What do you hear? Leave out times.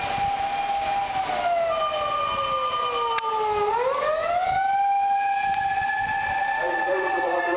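Sirens of Japanese fire department emergency vehicles on a run.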